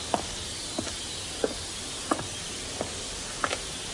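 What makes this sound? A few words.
taps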